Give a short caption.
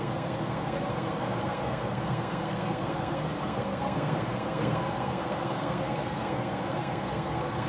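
Steady rushing hum of a gas-fired manakish oven's burners, with a spoon clicking faintly against an aluminium baking tray a few times as za'atar and oil are spread on the dough.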